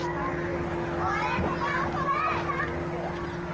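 Children's voices calling and shouting at play in the background, loudest in the middle, over a steady low hum.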